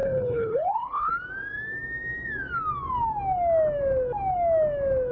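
Police siren on its wail setting, sweeping slowly up and down in pitch: it reaches its lowest point less than a second in, climbs for about a second, holds briefly at the top, then falls slowly for about three seconds and starts climbing again at the very end. A low vehicle rumble runs underneath.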